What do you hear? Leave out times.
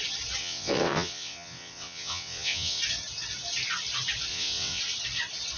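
Kitchen tap running into a stainless steel sink while dishes are rinsed, a steady splashing hiss. Several knocks and clatters as a plastic container and a strainer are handled in the sink.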